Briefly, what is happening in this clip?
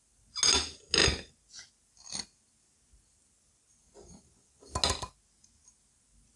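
Scattered light knocks and clinks of a glass mixing bowl and utensils while a bread batter is mixed and flour is sifted through a metal sieve.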